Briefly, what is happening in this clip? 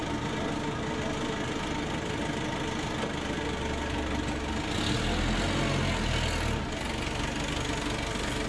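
Engine running.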